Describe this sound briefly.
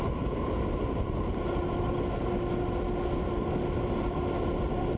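Wind rushing over a GoPro's microphone as a bicycle rolls down a fast descent, a loud, steady noise.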